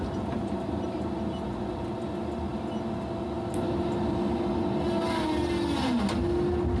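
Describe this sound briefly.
Tigercat feller buncher running with a steady hum and a held whine.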